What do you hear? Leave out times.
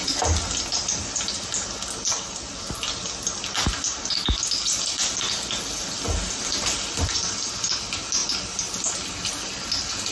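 Oil sizzling gently over low heat as garlic cloves and green chiles fry: a faint steady hiss with frequent small crackles and pops.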